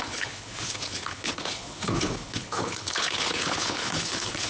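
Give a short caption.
Blocks of homemade gym chalk crushed and crumbled by hand into powder: dry crunching and crackling with many sharp snaps as the blocks break.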